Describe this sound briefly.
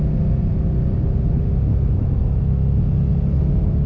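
KTM Super Duke GT motorcycle's V-twin engine running at road speed, heard close from a camera on the bike with road noise, a steady low drone.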